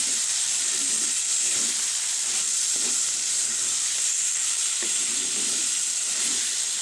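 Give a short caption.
Vegetables sizzling in hot oil in a clay kadai while a wooden spatula stirs them, working in the spice powder. A steady high hiss with irregular scraping strokes of the spatula against the pot.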